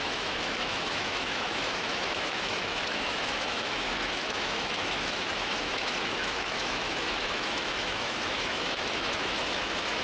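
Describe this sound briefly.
Steady rain falling.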